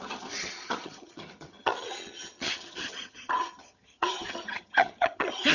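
A knife scraping and tapping sliced carrot rounds off a wooden cutting board into a steel saucepan of boiling water: irregular scrapes and sharp knocks as the pieces drop into the pot, the sharpest knock about five seconds in.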